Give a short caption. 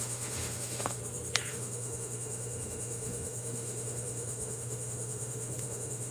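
Steady high-pitched chorus of insects trilling, with a few faint clicks and a low steady hum beneath.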